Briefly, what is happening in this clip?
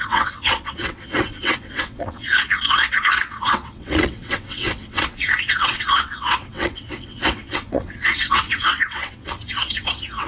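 Close-miked crunching and chewing of small pieces of ice, with irregular crackles as the ice cracks and breaks between the teeth, bite after bite with only short pauses.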